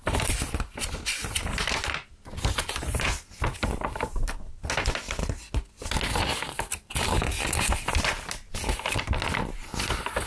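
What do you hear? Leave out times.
Pages of a crinkly magazine turned quickly one after another, each turn a short burst of paper rustling and crinkling.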